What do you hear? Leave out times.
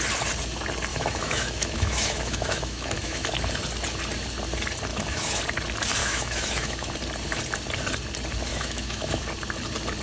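A pot of tomato-onion sauce with chicken gizzards bubbling steadily at a simmer, with a few brief scrapes of a silicone spatula stirring in the pot.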